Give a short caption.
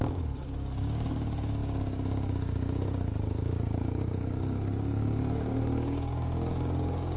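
BMW R1200GS boxer-twin engine running steadily at low revs as the motorcycle cruises.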